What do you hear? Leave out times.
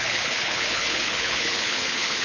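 Steady rush of a fast river running over rocky rapids, white water churning without a break.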